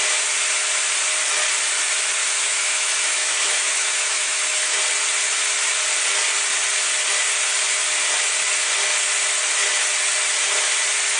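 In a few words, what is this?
table saw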